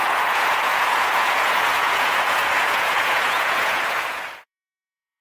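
A crowd applauding, a steady even clapping that dies away quickly and cuts to silence about four and a half seconds in.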